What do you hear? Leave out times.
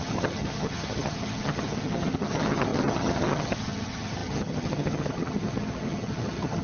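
DJI Flame Wheel 450 quadcopter's motors and propellers humming steadily in flight, heard from a camera mounted on the frame, with wind buffeting the microphone.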